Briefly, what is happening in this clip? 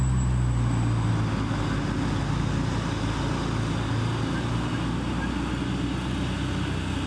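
Mitsubishi Fuso Fighter diesel truck engine running steadily as the loaded truck drives slowly through a bend and draws close.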